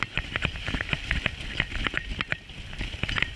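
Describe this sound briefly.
Dog sled moving along a snowy trail: a steady hiss and rumble of the runners on snow, broken by frequent irregular clicks and knocks as the sled and its fittings rattle.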